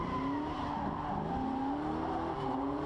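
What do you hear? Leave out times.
Fox-body Mustang's 5.0 (302) V8 revving up and down hard again and again through a drift, with tyres squealing and skidding throughout, heard from the hood.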